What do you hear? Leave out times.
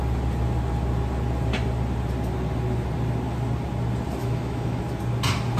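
Steady low mechanical hum with even room noise, and short clicks.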